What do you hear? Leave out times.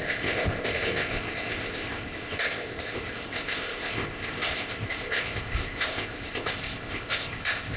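Bicycle being ridden along a paved path: the bike rattles and clicks irregularly over a steady rush of tyre and air noise.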